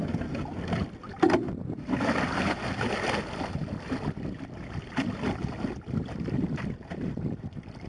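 Shallow river current running around a bucket, with wind buffeting the microphone and a few sharp knocks of river rocks being shifted in a bucket of sandy gravel.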